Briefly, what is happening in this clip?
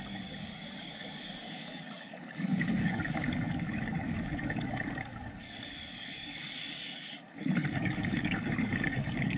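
Scuba diver breathing through a regulator underwater: a short hiss on each inhale.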